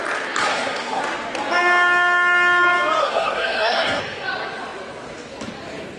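Gymnasium scoreboard horn sounding once, a steady buzzing tone about a second long, about two seconds in, during a stoppage for substitutions. Low hall ambience with faint crowd voices around it.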